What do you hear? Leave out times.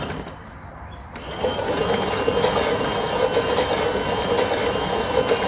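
Toy front-loading washing machine running a wash cycle with water in the drum.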